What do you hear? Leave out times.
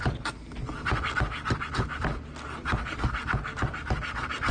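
Kitchen knife chopping raw pompano fillet on a wooden cutting board, mincing it fine.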